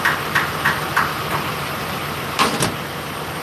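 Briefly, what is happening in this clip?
A semi truck being fuelled at a diesel pump: a steady hum of fuel running through the nozzle over the truck's idling engine.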